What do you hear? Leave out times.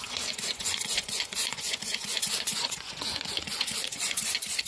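Carpet-cleaning machine working over a dirty carpet.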